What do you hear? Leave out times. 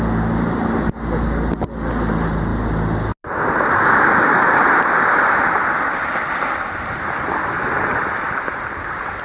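A small boat's outboard motor running steadily with water rushing past.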